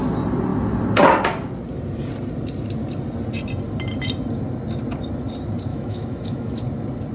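A short loud knock about a second in, then scattered light metallic clinks of a gear puller's arms and bolts being handled and fitted to the pulley of an old electric motor.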